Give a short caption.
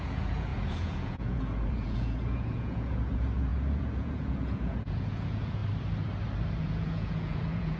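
A CAF-built Luxtram tram standing at a stop with its doors open, its onboard equipment giving a steady low hum that wavers slightly in pitch, over a constant haze of outdoor noise.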